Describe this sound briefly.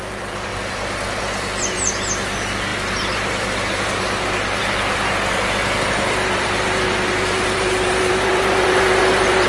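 A distant freight train approaching on the rails, its rumble growing steadily louder with a steady hum.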